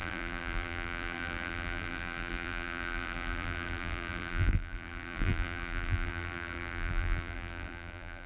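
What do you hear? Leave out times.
Go-kart engine heard from onboard, running continuously under load through a lap, its note rising and falling as the kart accelerates and slows for corners. Heavy low rumble from wind on the microphone, with a few short knocks.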